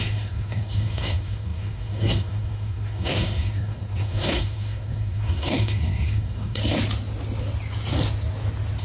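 Footsteps on dry leaf litter: a short crunch about once every second or so, loudest near the middle, over a steady faint high hiss.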